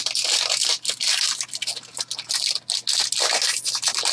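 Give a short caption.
A foil trading-card pack wrapper being torn open and crinkled in the hands: a few light clicks.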